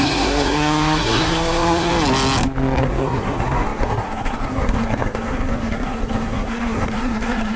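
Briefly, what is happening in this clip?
Exhaust of a de-catted, stage 2 tuned BMW F80 M3 twin-turbo inline-six while driving: a steady, loud engine note that climbs and sags slowly with speed and jumps abruptly in pitch several times at gear changes.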